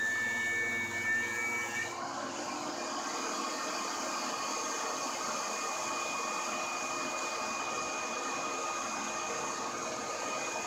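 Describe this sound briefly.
DeWalt DW735 thickness planer fitted with a segmented spiral cutter head with tungsten carbide inserts, planing a board.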